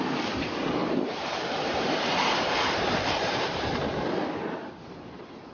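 A rushing, wind-like noise with no pitch, building to its loudest around the middle, dropping about four and a half seconds in and then fading out.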